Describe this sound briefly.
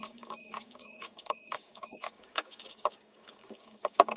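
Bosch cordless screwdriver whirring in short bursts as it backs screws out of an electric scooter hub motor's cover, with screws and metal parts clinking and knocking on a wooden bench. One sharp knock.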